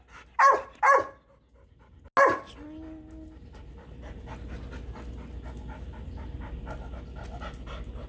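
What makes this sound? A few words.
dog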